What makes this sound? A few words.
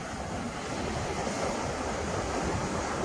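surf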